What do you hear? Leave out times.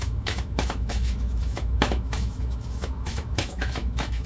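A deck of tarot cards being shuffled by hand: a run of quick, irregular soft clicks and flicks of card against card, over a low steady hum.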